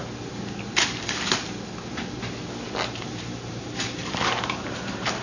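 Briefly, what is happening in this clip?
Kittens scrambling about on a tile floor and over a denim-covered leg.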